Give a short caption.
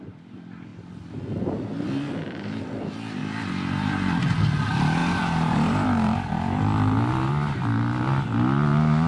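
Enduro dirt bike engines revving up and down, the pitch rising and falling with throttle and gear changes as the bikes pass.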